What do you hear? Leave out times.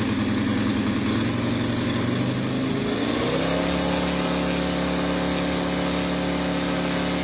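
Moki 215cc five-cylinder radial engine of a giant-scale model aeroplane running on the ground, held down for a run-up. It runs steadily.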